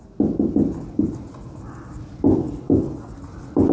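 Marker pen writing on a whiteboard: short separate strokes in a few quick bunches with pauses between, as a word is written out.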